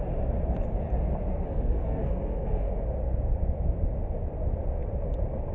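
Freight cars of a long manifest train rolling along the track, a steady rumble with a few faint clicks.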